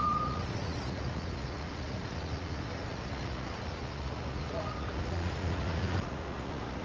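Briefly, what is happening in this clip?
Road traffic noise from cars crawling and idling in a busy lane.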